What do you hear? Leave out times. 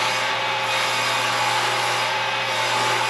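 Portable jobsite table saw switched on.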